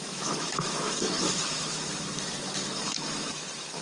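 Steady outdoor background noise with a faint low hum, broken by two sharp clicks, about a second in and about three seconds in.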